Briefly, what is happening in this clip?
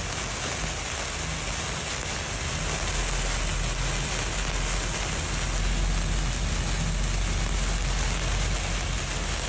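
Sparkler sticks burning with a steady hissing crackle of sparks, over a low rumble.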